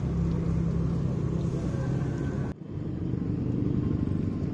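Bread pakoras deep-frying in a kadhai of hot oil, the oil sizzling over a steady low hum of street traffic. A little under three seconds in, the sound cuts off abruptly and comes back as the street hum with less of the sizzle.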